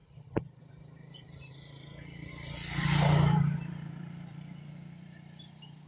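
A motor vehicle passing: its engine swells over a couple of seconds, is loudest near the middle, then fades away.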